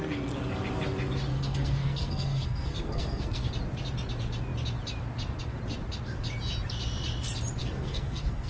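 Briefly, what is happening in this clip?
Wild birds calling in a wetland.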